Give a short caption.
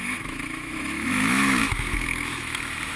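Sport quad (ATV) engine revving up and down with the throttle as it is ridden around a dirt motocross track, heard from the rider's helmet.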